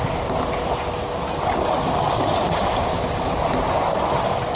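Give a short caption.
Water splashing and sloshing in irregular surges as elephants wade and drink at a waterhole.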